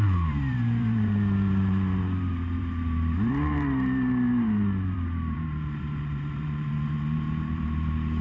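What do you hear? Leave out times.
Electric motor and propeller of a Skywalker FPV model airplane, heard from the onboard camera: a steady whine that drops in pitch in a couple of steps as the throttle is eased back. Later the pitch swoops down and back up several times as the throttle is cut and reapplied.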